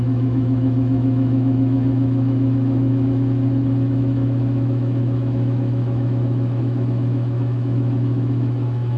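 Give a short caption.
Direct-drive top-load washing machine spinning its drum: a steady motor hum with whining tones that climb slowly in pitch throughout.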